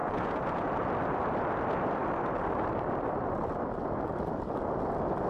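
Steady rush of wind buffeting the camera's microphone on a fast bicycle descent.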